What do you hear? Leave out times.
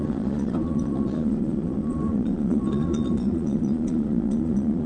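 Excavator engine running steadily, heard from inside the cab, with scattered light metallic clinks from the lifting chain hanging off the machine.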